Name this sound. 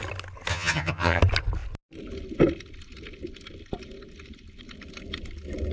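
underwater water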